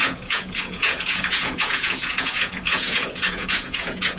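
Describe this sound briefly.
Irregular light clicking and rattling of metal sliding-door hardware as a glass door panel with its roller hangers is handled.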